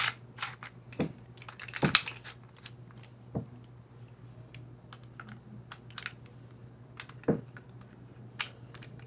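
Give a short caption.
Parts of an AW HX2001 Hi-Capa airsoft pistol being fitted back together by hand: the recoil spring, guide rod and slide go back onto the frame with irregular small clicks and clinks of metal parts.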